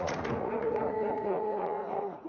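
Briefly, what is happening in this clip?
Men yelling and laughing.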